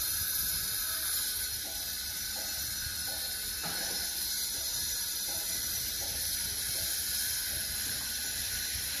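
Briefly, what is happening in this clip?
Construction-site background noise: a steady high hiss with scattered low knocks and rattles from work and machinery.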